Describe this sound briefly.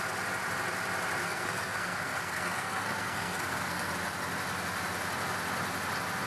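1974 BMW 2002's 2.0-litre M10 four-cylinder engine idling steadily, heard close to its air cleaner. It is still on the fast idle of a cold start after months of sitting.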